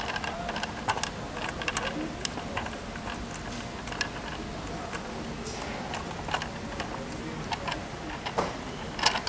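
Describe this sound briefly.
Irregular light clicks and taps of hands handling a control cable and a holster box while the cable is pushed through the box's cable gland.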